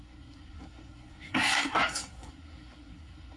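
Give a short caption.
Scattered small clicks and taps of wires and plastic connectors being handled against a circuit board inside a plastic enclosure.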